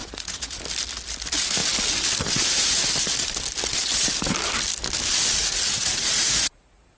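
Thin plastic carrier bag crinkling and rustling loudly as it is handled close to the microphone, a dense crackle of sharp clicks. It cuts off abruptly about six and a half seconds in.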